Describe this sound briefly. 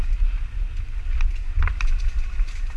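Mountain bike riding over rough dirt trail, with heavy wind rumble on the microphone and scattered knocks and rattles from the bike over bumps.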